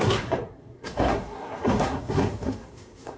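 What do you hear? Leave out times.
Household handling sounds: a run of knocks and clatters.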